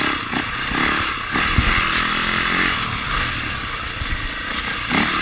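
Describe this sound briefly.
Enduro dirt bike ridden over a rough forest trail.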